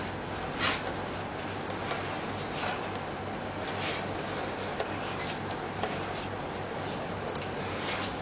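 Steady low hum and hiss with a few short, soft rustling scrapes scattered through it, about one every second or two.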